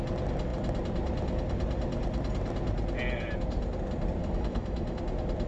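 Steady engine and road noise inside a truck's cab while driving, low and continuous.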